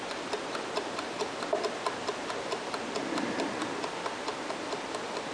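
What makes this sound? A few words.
kitchen timer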